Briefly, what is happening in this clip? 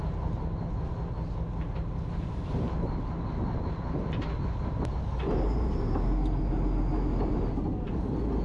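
Fishing boat's engine running steadily, a continuous low rumble with a steady hum, with occasional short knocks.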